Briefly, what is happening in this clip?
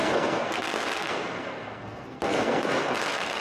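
World Class Fireworks 'Trash Panda' 37-shot, 200-gram firework cake firing.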